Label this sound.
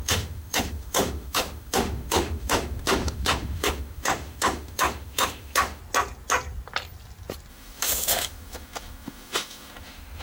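hammer drill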